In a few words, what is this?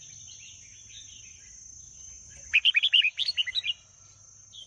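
bulbul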